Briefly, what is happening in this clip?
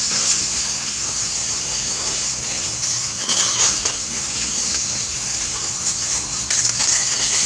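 Crackly rustling of dry leaf litter as monkeys walk over it, in flurries, over a steady high hiss.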